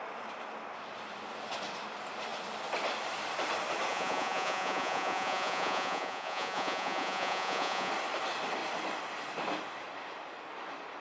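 Hanshin 8000-series electric train running past as it comes up out of the tunnel, wheels clacking over the rail joints. It grows louder through the middle, with a faint steady whine, then fades as the last cars pass.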